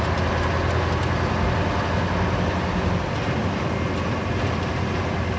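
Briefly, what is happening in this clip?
Isuzu Cubic city bus (KC-LV380N) V8 engine running under way, heard from inside the cabin.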